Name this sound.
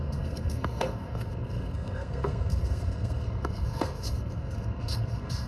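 tennis racket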